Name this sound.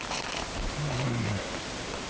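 scissors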